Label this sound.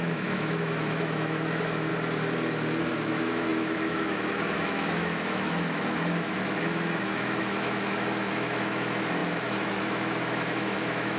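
motorcycle engine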